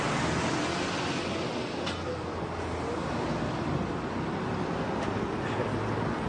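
Steady road traffic: engines and tyres of passing cars and buses, with faint engine tones that rise and fall.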